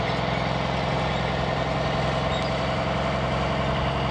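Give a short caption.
Kenworth T2000 semi's diesel engine running steadily as the truck pulls its fifth-wheel trailer slowly past.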